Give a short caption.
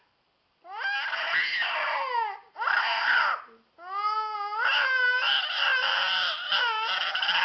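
A four-year-old boy crying and screaming in distress: four long wailing bouts with short breaks for breath between them.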